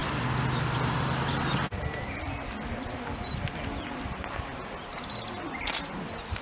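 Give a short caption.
Outdoor ambience with small birds chirping, over a low steady hum.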